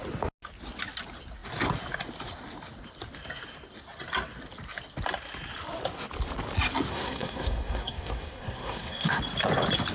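Pack goats' hooves clicking and knocking on a rocky trail as they walk, irregular single steps a second or two apart.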